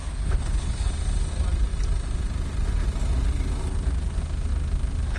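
Steady low rumble of a car's cabin, with a couple of light clicks near the end.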